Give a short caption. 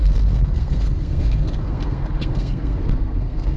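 Steady low rumble of a car driving, with road and engine noise picked up by a dashcam inside the cabin, and a few faint clicks.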